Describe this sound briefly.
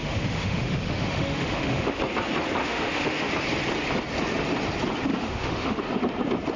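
Steam-hauled passenger train passing close by: the locomotive and a rake of coaches rumble and clatter over the rail joints in one steady run of noise.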